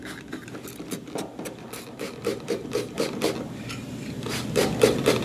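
Hands lubricating K-Line bronze valve guide liners with WD-40 on a paper towel: a rapid run of faint, short spritzing and rubbing sounds, about four a second, louder near the end.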